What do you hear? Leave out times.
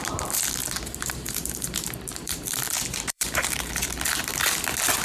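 A plastic trading card pack wrapper being torn open and crinkled, with dense, irregular crackling throughout.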